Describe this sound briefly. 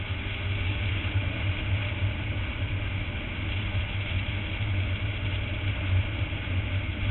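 Motorcycle riding at speed, heard through an onboard camera.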